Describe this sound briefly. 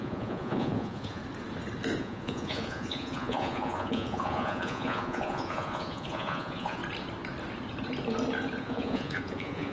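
Fresh orange juice dripping and trickling from a manual lever-arm citrus press into a plastic measuring jug, with scattered small clicks and knocks from the press as oranges are squeezed.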